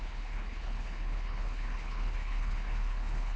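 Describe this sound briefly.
Waves washing and breaking on a rocky shore, over a heavy, unsteady low rumble of wind on the microphone, growing slightly louder.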